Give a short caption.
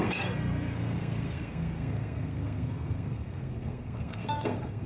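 Small metal clinks and taps of the screws, cover and spring from a Suzuki Satria F's vacuum carburetor being handled and set down.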